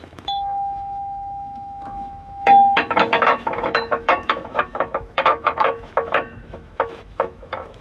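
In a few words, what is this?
engine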